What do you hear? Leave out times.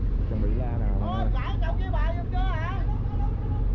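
A fishing boat's diesel engine running at a steady low hum, with men's voices calling out over it now and then.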